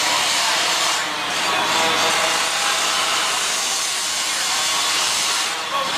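Carbide-bladed rescue saw cutting through a metal fence: a steady, loud, harsh grinding that eases briefly twice as the blade works the metal.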